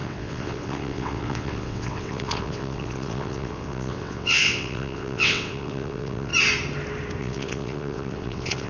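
Three short, harsh bird calls about a second apart, over a steady low background hum. A few faint clicks follow as the cat chews fish.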